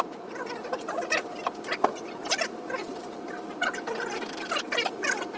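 Scattered light clicks and knocks at an irregular pace, from movers handling and strapping a grand piano, with faint indistinct shuffling between them.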